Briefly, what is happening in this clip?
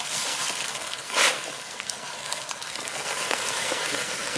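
Lumps of charcoal knocking and clattering as they are handled at a clay furnace: a few sharp knocks.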